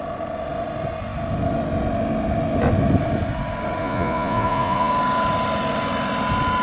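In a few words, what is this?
steam whistle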